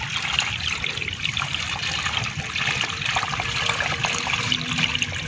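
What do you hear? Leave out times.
Water trickling steadily down a channel cut through a mud bank, running past bamboo screen fencing.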